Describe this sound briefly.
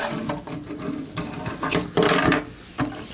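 A Tech Deck fingerboard worked by fingers on a wooden tabletop: the board clacking sharply against the wood in many irregular pops and landings, with short bits of its wheels rolling in between.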